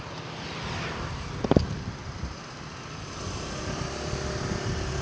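Road traffic running past, a steady low rumble with a brief sharp sound a little under two seconds in.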